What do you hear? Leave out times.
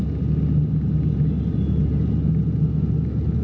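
Steady drone of a passenger plane's engines heard from inside the cabin on the landing approach.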